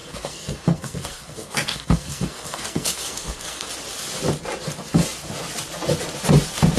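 Cardboard shipping box and its foam packing being handled: scattered knocks, scrapes and rubbing, with a heavier thud about six and a half seconds in.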